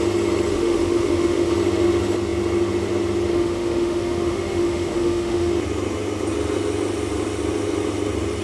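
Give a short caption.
Metal lathe running steadily while turning a nylon hammer face, a constant motor hum with a held mid-pitched tone.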